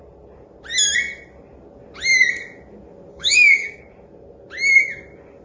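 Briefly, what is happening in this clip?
Newborn kitten mewing.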